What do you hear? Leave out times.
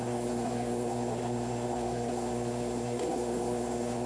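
Steady electric hum of an aquarium pump, with a few faint clicks.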